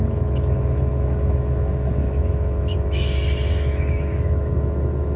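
Steady low mechanical hum, with a short hiss lasting about a second, about three seconds in.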